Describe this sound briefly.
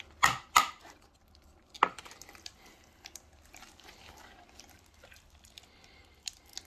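Slime being stirred in a container with a utensil.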